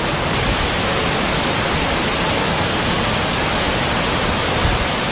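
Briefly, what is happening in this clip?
A waterfall of about 30 m, its water pouring down a rock face in a steady, loud rush without a break.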